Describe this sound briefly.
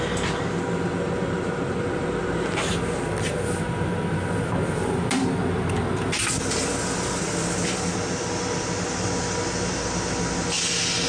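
Rail-car toilet flushing: water hisses into the stainless steel bowl in several short spurts.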